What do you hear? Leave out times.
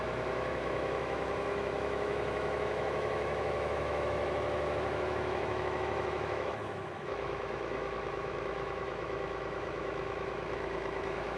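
Volvo B12B bus's DH12E six-cylinder diesel engine idling steadily while the bus stands still.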